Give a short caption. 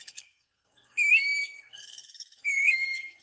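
Guira cuckoo calling.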